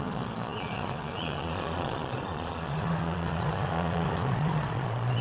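Hand-cranked forge blower being turned to blow air into the coal fire, bringing the steel up to heat. It makes a low, steady hum that comes in about two and a half seconds in. Birds chirp faintly now and then.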